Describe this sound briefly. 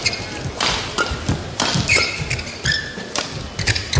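A fast badminton doubles rally.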